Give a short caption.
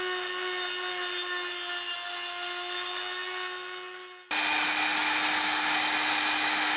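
An electric heat gun starting up.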